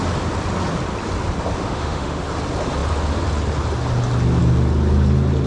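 Ocean surf washing against jetty rocks, with wind on the microphone. A low steady hum like a distant engine comes up about halfway through and grows stronger near the end.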